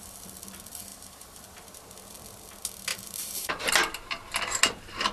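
A knife shaving a piece of wood by hand: a run of irregular scraping strokes that begins a little under three and a half seconds in, over a low steady hum.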